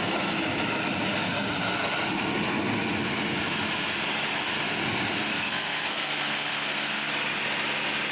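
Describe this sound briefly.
High-pressure washer jet hissing steadily against corrugated sheet metal, blasting off dirt and flaking old paint, over a steady engine hum.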